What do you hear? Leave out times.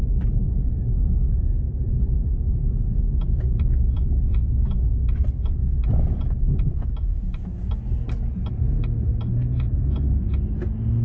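Chevrolet Colorado Z71 pickup driving, a steady low road and engine rumble heard inside the cab.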